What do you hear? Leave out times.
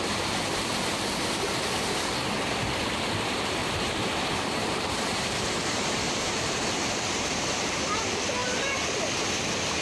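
Fast river water rushing over rocks through small rapids, a steady rush.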